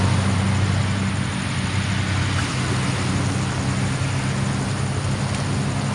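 A steady low engine hum over a constant hiss, unchanging throughout.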